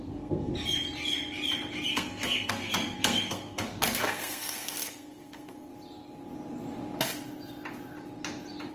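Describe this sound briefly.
Stick (arc) welding on a steel door: a run of sharp clicks and crackles as the electrode strikes and breaks the arc.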